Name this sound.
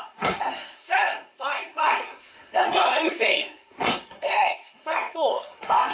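medicine ball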